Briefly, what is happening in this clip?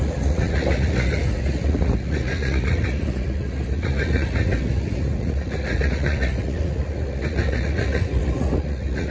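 Freight train of covered hopper grain cars rolling past: a steady low rumble of wheels on rail.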